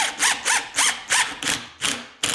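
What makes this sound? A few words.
drill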